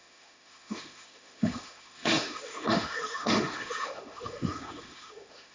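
A stamp being pressed and tapped down onto a wooden board: about six knocks over four seconds, the three loudest close together in the middle.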